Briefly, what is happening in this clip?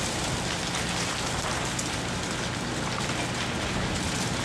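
Ice shedding from ice-glazed tree branches as the glaze thaws, falling like rain: a steady dense patter of ice pieces hitting snow, roofs and branches.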